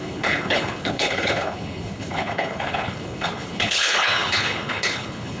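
Steel livestock panels clanking and rattling as they are moved and fitted together, in several bursts of metal knocks, the loudest about three and a half seconds in.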